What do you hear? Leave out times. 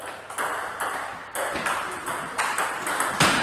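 Table tennis rally.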